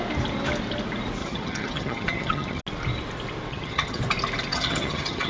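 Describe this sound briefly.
Hot rendered beef tallow dripping and trickling through a small wire-mesh strainer into a stainless steel bowl.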